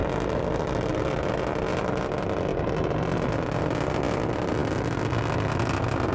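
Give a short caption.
Distant Atlas V rocket's RD-180 first-stage engine heard from miles away during ascent: a loud, steady rumble weighted toward the low end.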